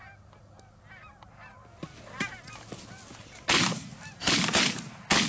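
A flock of geese honking steadily, many calls overlapping. Then a quick volley of about five shotgun blasts, starting about three and a half seconds in, much louder than the honking.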